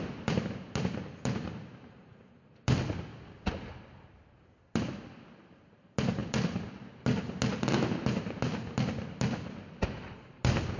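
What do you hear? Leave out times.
Aerial firework shells bursting in a dense barrage.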